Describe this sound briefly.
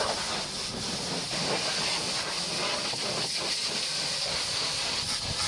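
High-pressure washer jet hissing steadily as it blasts the engine and the underside of a tilted truck cab, with water spattering off the metal.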